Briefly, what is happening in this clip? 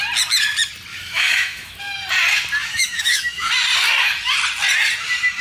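A large flock of sun conures calling together, many high-pitched calls overlapping without a break and swelling and ebbing in loudness.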